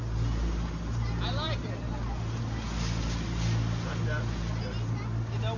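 Amphibious duck-tour vehicle's engine running steadily while afloat, a low drone under the splash and churn of its wake.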